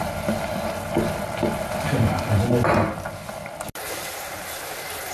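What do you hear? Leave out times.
Black beans bubbling in reducing soy-sauce syrup in a pot while a wooden spoon stirs them, with frequent knocks and scrapes of the spoon against the pot.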